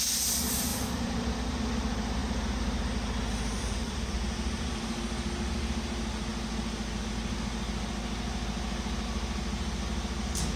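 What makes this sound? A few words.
fire engine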